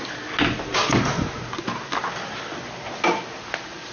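A few sharp clicks and knocks from a hinged elevator landing door's metal pull handle and latch being handled: two close together about half a second and a second in, the second the loudest, then two lighter ones near the end.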